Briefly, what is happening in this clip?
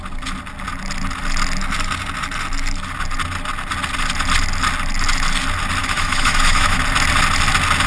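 SUV driving over deep snow, heard from a camera mounted on the outside of the body: engine hum with rushing wind and snow noise that grow steadily louder as it gathers speed.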